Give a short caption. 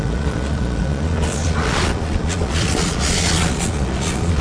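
Paper picture cards and patterned paper swatches being handled and laid down on a cloth mat.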